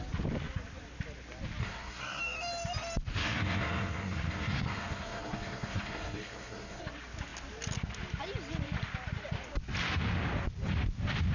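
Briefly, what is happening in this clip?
Black-powder gunfire reports from Civil War reenactment muskets and cannon.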